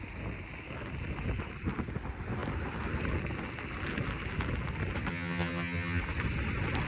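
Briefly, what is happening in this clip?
Loud, gusting wind buffeting the microphone, a rough rumbling noise that rises and falls throughout.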